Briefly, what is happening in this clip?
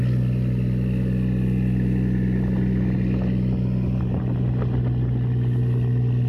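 A fishing boat's engine running steadily under way, a constant low drone, with water rushing and splashing along the hull.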